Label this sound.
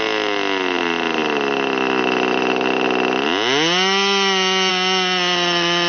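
model airplane engine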